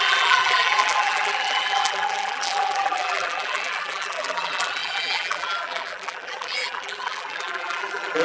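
Gymnasium crowd during a stoppage in play: many spectators' voices shouting and calling out over a steady hubbub, slowly quieting and then picking up again near the end.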